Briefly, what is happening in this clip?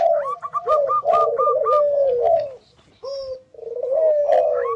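Recorded cooing of spotted doves, zebra doves and Barbary (ringneck) doves layered over one another.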